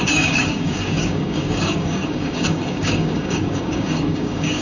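Light clicks, scrapes and rustles as dry pasta is put into a pot of boiling water, over a low steady hum.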